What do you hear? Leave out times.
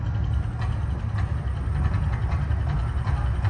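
Deep, steady rumble of the Mirage volcano show.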